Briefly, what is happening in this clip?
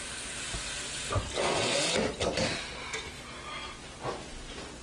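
Water running at a kitchen counter as a steady hiss.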